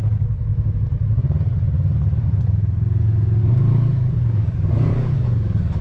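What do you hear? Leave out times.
Side-by-side UTV engine running under changing throttle while driving over rough ground, with a few knocks and clatter from the machine over the terrain.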